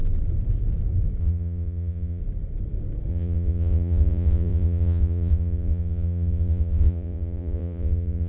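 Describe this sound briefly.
Cabin noise of a Subaru Forester 2.0XT with a turbocharged flat-four engine, driving on a snowy road. The engine and tyres make a steady, heavy low rumble that swells and eases a little.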